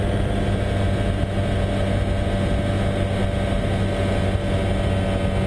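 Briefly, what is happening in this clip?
Motorised hang-glider (weight-shift microlight trike) engine and propeller running steadily in cruise flight, with a heavy rush of wind over the microphone.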